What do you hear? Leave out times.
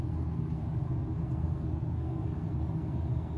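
Steady low drone of an airliner's passenger cabin: engine and airflow noise heard from inside the plane, even in level throughout.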